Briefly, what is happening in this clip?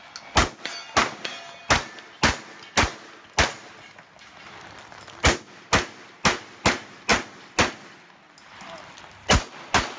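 Vepr 12 semi-automatic 12-gauge shotguns firing in fast strings at steel targets, the steel ringing after hits.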